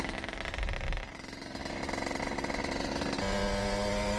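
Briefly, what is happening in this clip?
Generic Trigger SM 50's 50cc two-stroke engine through an aftermarket exhaust, ridden hard and running loud at high revs with wind rushing over the microphone.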